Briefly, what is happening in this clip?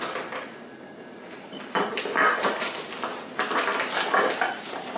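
Metal parts clinking and knocking as they are handled, in scattered sharp strikes.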